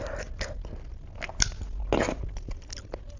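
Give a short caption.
Fingers squishing and mixing soft boiled rice with dal and potato on a steel plate, making many small wet clicks and squelches with fingertips scraping the metal.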